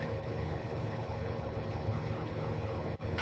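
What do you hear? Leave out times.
Steady machine hum as the MIG welder stands switched on.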